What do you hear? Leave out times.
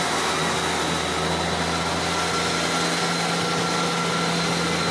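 Diesel multiple-unit passenger train running past and away along the platform.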